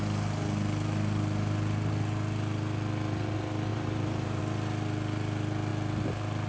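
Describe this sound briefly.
Gas walk-behind lawn mower engine running steadily under load while mowing grass.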